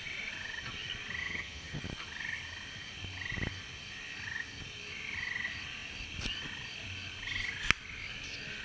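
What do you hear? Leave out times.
Frogs croaking.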